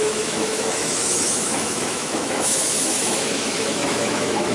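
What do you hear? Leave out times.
Kintetsu 12200 series limited express electric train pulling out and running close past, its wheels rumbling on the rails. A whine rises steadily in pitch as it accelerates.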